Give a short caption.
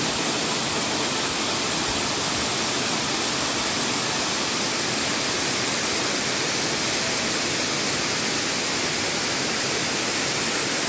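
Steady rushing of a waterfall, water cascading down sloping rock slabs.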